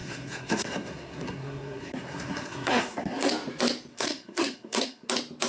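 Pneumatic brad nailer firing a quick run of about ten sharp shots, roughly three a second, starting about three seconds in, driving nails through a plywood panel into pine boards.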